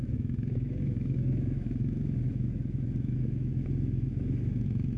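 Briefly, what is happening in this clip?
ATV engine running steadily as the quad is ridden along a dirt trail.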